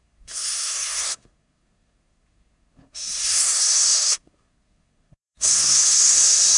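Madagascar hissing cockroach (Gromphadorhina portentosa) hissing three times, each a high, breathy hiss lasting about a second, with short silences between. The hiss is air forced out through the breathing pores on its abdomen.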